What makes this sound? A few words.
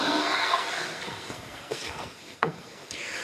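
router plane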